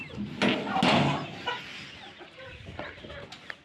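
Sliding bolt on a sheet-metal coop door drawn back with two loud metallic clanks, about half a second and a second in, then chickens clucking as the door opens.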